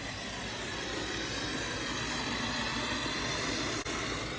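Ground fountain firework (gerb) spraying sparks with a loud, steady hiss, which stops near the end.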